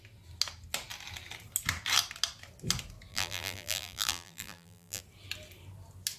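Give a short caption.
Irregular sharp clicks and short scrapes of a screwdriver and pry tool working against the plastic and metal frame of an opened Asus Z008D smartphone, prying at its internals and battery.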